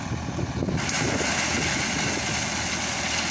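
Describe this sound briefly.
Engine of a self-propelled olive-harvesting machine running steadily while its boom-mounted comb frame works an olive tree's canopy, with an uneven low rumble swelling up a few times.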